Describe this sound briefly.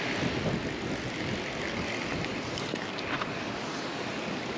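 Steady wind buffeting the microphone in a low rush, with a few light clicks from handling.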